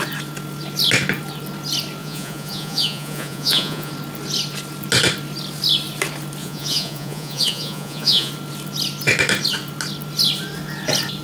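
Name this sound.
hand mixer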